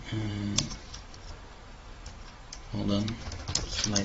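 Computer keyboard keystrokes: a sharp key tap about a second in and a quick run of taps near the end. A man gives a short 'um' twice in between.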